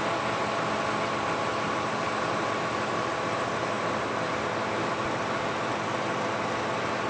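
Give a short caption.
An engine idling steadily: a constant hum with several steady tones over a rushing hiss, unchanging throughout.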